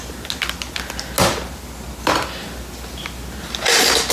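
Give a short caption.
Makeup items being handled on a table: scattered clicks and taps.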